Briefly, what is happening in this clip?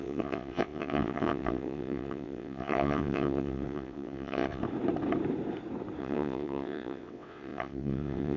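Skis scraping and chattering over chopped-up, lumpy snow during downhill turns, with sharp knocks and clacks every so often.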